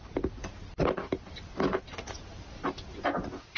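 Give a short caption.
Close-miked biting and chewing of white chalk coated in wet brown paste: a run of irregular crunches, one after another.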